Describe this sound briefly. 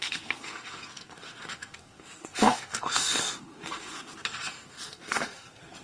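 Pages of a paper colouring book being handled and turned: a run of rustles and brushes.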